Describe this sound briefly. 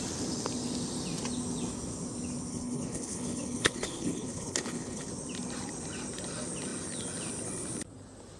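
Insects droning steadily at a high pitch, with rustling and a few knocks close by, as of someone moving through undergrowth.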